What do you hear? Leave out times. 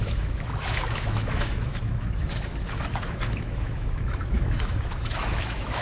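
Small fishing boat at sea in wind: a steady low rumble of wind on the microphone and the boat, with irregular surges of water noise as waves wash against the hull.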